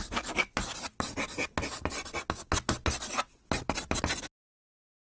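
Chalk scribbling on a chalkboard: a quick run of scratchy strokes, stopping abruptly about four seconds in.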